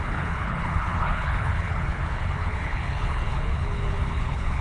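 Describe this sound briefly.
Wind buffeting the camera's microphone: a loud, ragged low rumble over a steady hiss.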